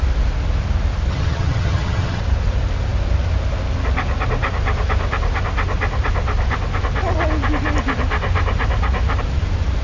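Dog panting quickly, about five breaths a second, from about three and a half seconds in until near the end, over a steady low rumble.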